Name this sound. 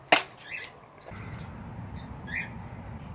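BB gun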